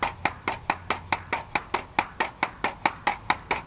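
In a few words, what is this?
pogo stick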